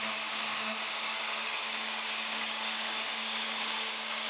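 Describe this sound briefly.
Home-built CNC machine cutting a logo, its spindle motor running steadily under load with a constant hum and a dense hiss over it.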